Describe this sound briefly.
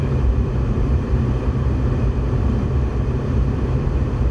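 Steady, loud aircraft cabin noise on a microgravity research flight: a constant low engine and airflow rumble.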